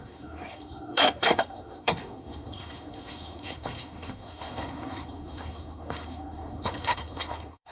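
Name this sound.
cookware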